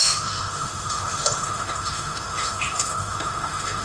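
Two sharp clicks right at the start, then soft wet ticks as cooked mussel meat is pushed by hand from a bowl into a hot clay tajine of chermoula sauce, over a faint steady hum.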